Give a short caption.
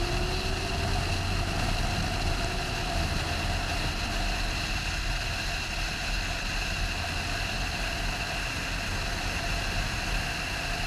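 Sportbike ridden at speed: steady engine and wind noise.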